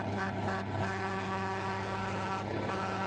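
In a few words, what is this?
diesel engine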